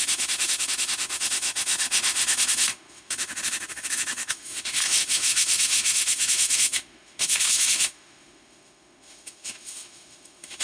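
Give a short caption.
Hand sanding a small white part with a piece of wet/dry sandpaper.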